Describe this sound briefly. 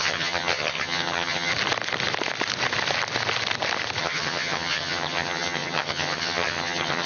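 Heavy tropical downpour: dense, steady rain pouring onto a wet road.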